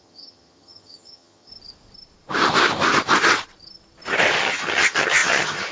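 A raccoon hissing in two loud breathy bursts, about a second and then nearly two seconds long, with a third starting at the very end. Behind it, crickets chirp faintly and evenly throughout.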